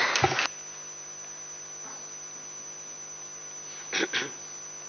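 Steady electrical hum of the room's sound system, with a few fixed tones, after the tail of a spoken word fades at the start. Two brief faint sounds come about four seconds in.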